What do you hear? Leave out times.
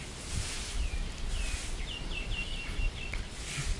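A bird calling.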